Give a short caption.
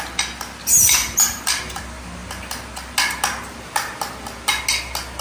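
Rapid, irregular clicking and tapping.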